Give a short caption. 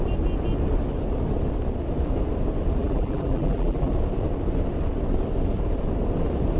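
Steady rush of wind over the microphone, mixed with road and engine noise, from a Royal Enfield Himalayan 450 motorcycle riding at highway speed.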